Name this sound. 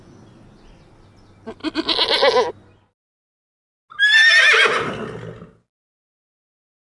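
goat and horse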